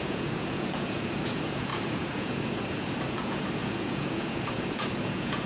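Plastic clips of a laptop screen bezel clicking as it is pressed back into place along its edges: a few scattered sharp clicks, the loudest about four and a half seconds in. A faint high chirp repeats steadily in the background.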